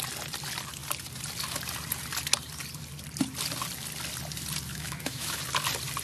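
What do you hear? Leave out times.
Hands crumbling dry, gritty, extra-crunchy pressed shapes into a tub of water: irregular crunching and crackling as they break apart, with grit and crumbs falling into the water and wet squishing as the mass is worked under water.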